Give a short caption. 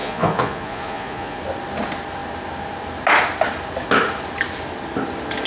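A few wet splats as water is splashed by hand onto a lump of earthenware clay on the potter's wheel head.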